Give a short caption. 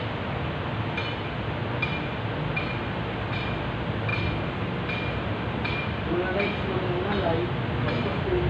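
Street ambience: a steady wash of traffic noise with indistinct voices in the background.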